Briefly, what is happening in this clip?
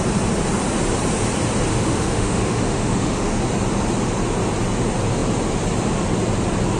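Steady running noise of a KMB double-decker bus standing with its engine running beside the stop, a low engine hum under a constant wash of noise that holds the same level throughout.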